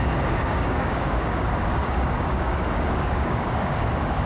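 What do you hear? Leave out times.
Class 317 electric multiple unit running away along the track, its hum and wheel rumble fading steadily as it draws off into the distance.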